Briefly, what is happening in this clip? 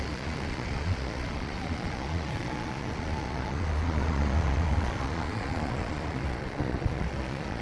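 Road traffic on a city street.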